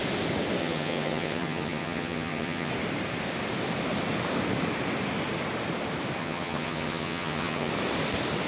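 Lake waves washing onto the shore in a steady rush, with a light breeze. A single sharp click comes near the end.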